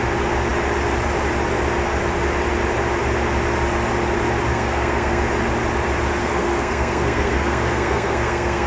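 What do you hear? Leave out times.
Compressed-air spray gun hissing as it sprays primer, over a steady machine drone with a constant hum.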